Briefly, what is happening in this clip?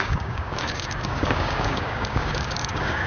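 Footsteps crunching on wet gravel as someone walks, irregular short crunches over a steady low rumble.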